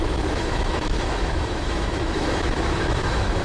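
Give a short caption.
A freight train of coal hopper cars rolling past close by, its wheels running on the rails in a loud, steady noise.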